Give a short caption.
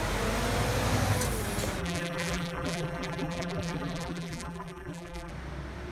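Scania S730 heavy-haulage tractor with its 730 hp V8 diesel pulling a loaded multi-axle low-loader of about 105 tonnes past close by.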